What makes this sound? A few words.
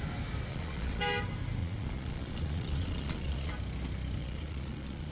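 traffic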